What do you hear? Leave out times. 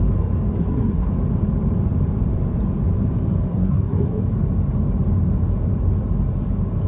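Car driving in city traffic, a steady low rumble of engine and road noise heard from inside the cabin.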